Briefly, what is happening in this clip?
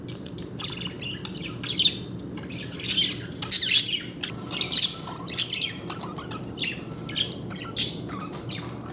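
Budgerigars giving many short, sharp squawks and chirps, scattered irregularly.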